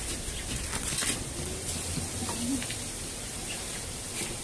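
Hands working potting soil and a begonia in a plant pot: soft rustling with a quick cluster of short crackly scrapes about a second in and a few fainter ones later.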